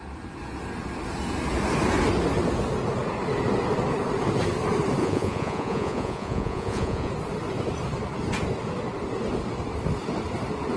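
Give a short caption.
EF210 electric locomotive and a 22-wagon Koki container freight train passing at high speed.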